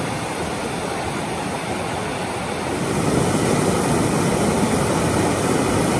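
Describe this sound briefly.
Waterfall.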